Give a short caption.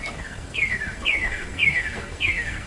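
A bird calling faintly.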